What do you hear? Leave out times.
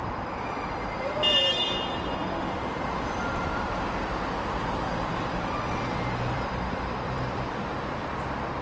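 City street traffic noise: a steady wash of passing vehicles.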